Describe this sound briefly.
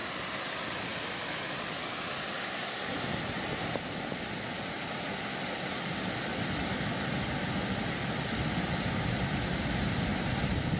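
Steady rushing of river water pouring over a low earthen bank in a small waterfall.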